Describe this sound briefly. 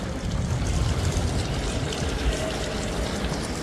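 Water from a tiered marble fountain pouring and splashing steadily into its stone basin.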